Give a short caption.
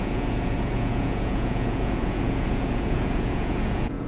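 Research ship's deck machinery and engines running with a steady low hum.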